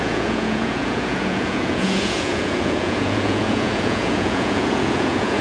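Steady rumble of road and engine noise heard inside a moving car, with a brief rush of higher noise about two seconds in.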